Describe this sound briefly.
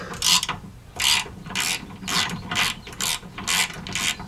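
Socket ratchet clicking as it runs down a tow-hook mounting bolt.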